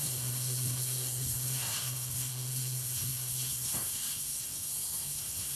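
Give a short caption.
Electric stick-welding arc crackling and hissing steadily over a low hum as the steel exhaust pipe is welded to the muffler.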